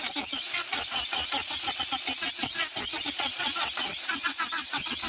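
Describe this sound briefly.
Cordless angle grinder fitted with an Arbortech TurboPlane carving disc, planing the rough face of a log.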